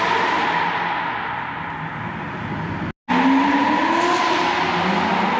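Drift cars sliding in tandem, one of them an LS V8-swapped Toyota GT86: engines revving hard with rising and falling pitch over a steady tyre squeal. The sound drops out for a moment about halfway through, then the revving picks up again.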